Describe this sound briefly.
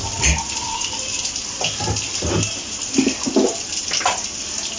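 Hot cooking oil sizzling steadily on a gas stove, with scattered small pops and clicks.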